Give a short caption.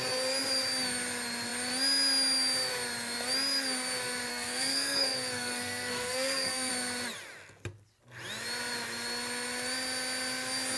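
Commercial immersion (stick) blender running in a pot of squash soup, pureeing it, its motor pitch wavering up and down as the blade works through the soup.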